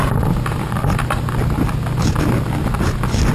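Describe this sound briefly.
Irregular clicking and scraping of a socket ratchet working the motorcycle's coolant drain bolt, mixed with the rub of a hand on the camera, over a steady low hum.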